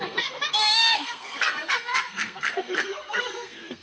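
People laughing together: a shrill, wavering squeal of laughter about a second in, then a quick run of short laughing bursts.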